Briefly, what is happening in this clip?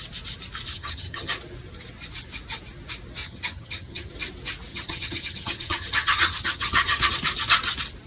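Paintbrush bristles scrubbing against a lamp base in quick back-and-forth strokes, dry-brushing white paint onto it.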